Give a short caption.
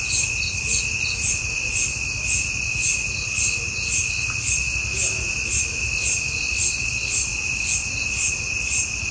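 Crickets chirping in a steady chorus: one continuous high trill with a faster, evenly pulsing chirp above it, over a low rumble underneath.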